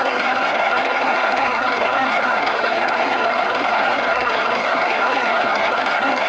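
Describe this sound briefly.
Metal lathe running steadily with the chuck spinning, turning down hexagon bar stock: a steady machine whine with several held tones that does not change.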